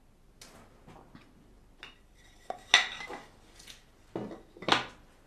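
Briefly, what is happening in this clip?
Scattered clacks and knocks of thin wooden boards being handled, laid out and set down on a wooden workbench, with light clicks of a small metal square against the wood.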